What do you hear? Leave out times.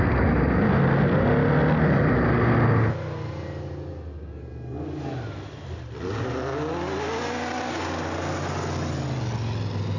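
A methanol-burning sandrail and a Jeep Wrangler JK off-road race rig racing over a dirt course with whoops. Their engines rev up and down repeatedly as they run through the bumps.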